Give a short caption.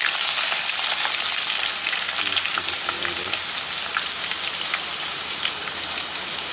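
Chopped garlic and ginger frying in hot mustard oil.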